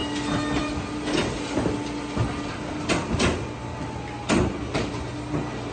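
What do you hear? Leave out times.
Heil 5000 rear-loader garbage truck's hydraulics at work: the cart tipper dumps a wheeled trash cart into the hopper and sets it down.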